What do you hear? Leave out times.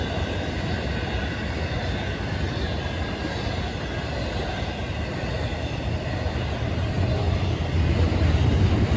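Florida East Coast Railway freight train of intermodal well cars and flatcars rolling past: a loud, steady rumble of steel wheels on rail, with a thin high wheel squeal.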